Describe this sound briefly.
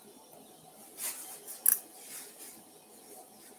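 Steel surgical instruments, a needle driver and thumb forceps, clicking and snipping while a skin incision is sutured closed: a few short sharp clicks.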